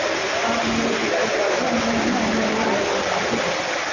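Steady rushing hiss of a waterfall, an even wash of falling water.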